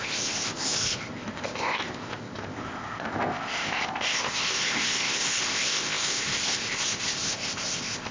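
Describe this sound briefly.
Rubbing and scraping of fishing tackle being handled: a maggot bait box and a long carbon fishing pole.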